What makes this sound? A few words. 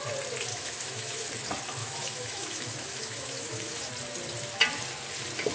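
frying food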